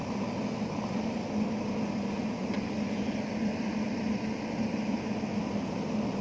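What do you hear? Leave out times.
JCB backhoe loader's diesel engine running steadily under load with a constant low hum as the backhoe bucket digs into stony soil. A few sharp knocks cut through it.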